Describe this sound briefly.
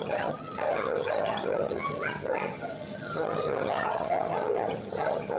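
Many shelter dogs barking at once in overlapping, unbroken chorus, mixed with high yips and whines.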